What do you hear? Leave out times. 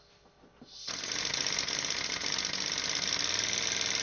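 Halo Liney five-cylinder radial model steam engine running steadily with a fast, even mechanical beat and a hissing rush of exhaust.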